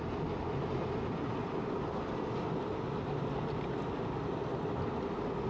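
Arkansas River water rushing steadily over and between boulders close by: a continuous, even, low-pitched rush.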